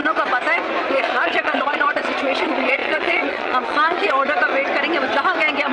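Many voices talking at once in a tightly packed crowd, a steady mass of overlapping speech with no single voice clear.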